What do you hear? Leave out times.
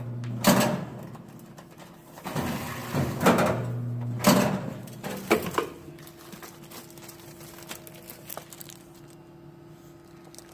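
Mailwrapper 280 magazine poly-bagging machine cycling.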